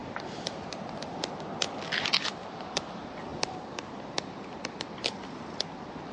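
A cat's claws scratching and catching on denim jeans: irregular short scratchy clicks, with steady wind noise on the microphone.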